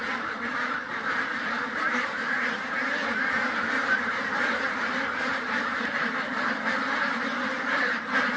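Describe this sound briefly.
A large flock of white domestic ducks quacking nonstop, many calls overlapping into one dense, steady din.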